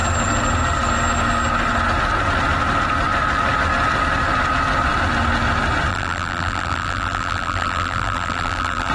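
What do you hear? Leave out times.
Vehicle engine idling steadily.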